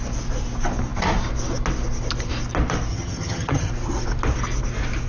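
Chalk writing on a blackboard: a run of faint, irregular taps and scratches as words are chalked out.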